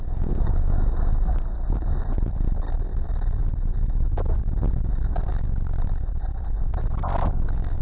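Loud, steady, heavily distorted low rumble, with scattered clicks and a brief brighter crackle near the end.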